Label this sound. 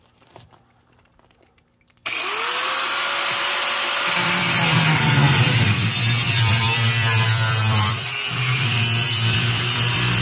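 angle grinder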